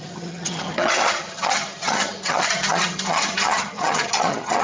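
Rapid light metallic clinking and rattling, about three strikes a second, starting about half a second in, over a steady low hum.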